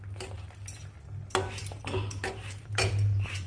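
A metal spatula stirring and scraping thick chutney paste in a metal kadhai, with about five separate scrapes and clinks against the pan. A steady low hum runs underneath.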